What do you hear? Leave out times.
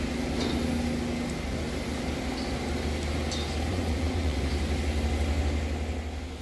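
Diesel engine of a small fishing boat under way, a steady low drone with a hum held above it.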